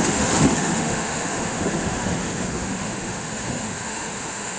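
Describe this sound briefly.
Thunder during a rainstorm over the steady hiss of rain.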